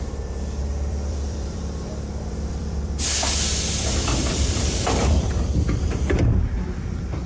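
Commuter train's sliding passenger doors closing at a station stop: a sudden hiss of air about three seconds in, then a loud thump as the doors shut. A steady low hum from the standing train runs underneath.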